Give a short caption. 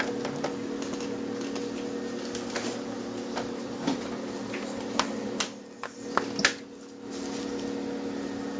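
Plastic clicks and snaps as a TV's bezel is pressed back onto the panel by hand.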